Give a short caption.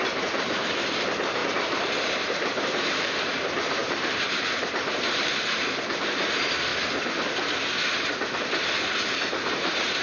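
Freight train of boxcars rolling past close by: a steady loud rumble of steel wheels on rail, with repeated clicks as the wheels cross the rail joints.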